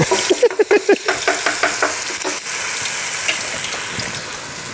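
Hot cooking oil sizzling in a frying pan, heated ready for frying fish, with a quick series of short knocks and squeaks in the first second or so.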